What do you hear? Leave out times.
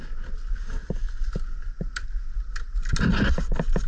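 Dry, shaggy frond bases and fronds of a Mexican fan palm scraping and crackling against a climber's gloves, boots and climbing rope, with many small knocks.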